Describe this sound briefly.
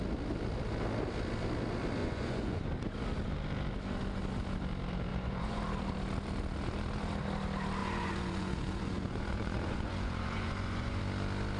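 Briggs & Stratton World Formula single-cylinder four-stroke kart engine running hard, its revs rising and falling as the kart accelerates and slows through the course.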